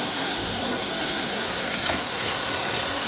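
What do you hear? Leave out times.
Perkins 1004-40T four-cylinder turbocharged diesel engine running steadily on a test stand, exhausting through an upright muffler.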